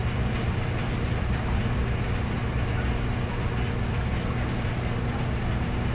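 Steady low hum over a constant background rush, with no distinct events.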